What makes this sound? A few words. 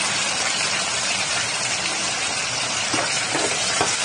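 frying food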